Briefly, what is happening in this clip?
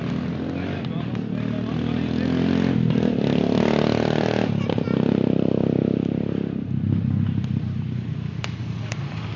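A motor vehicle's engine running.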